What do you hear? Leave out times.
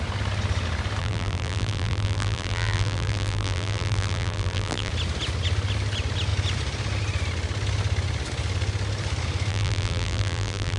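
A low engine running steadily with an even, pulsing throb.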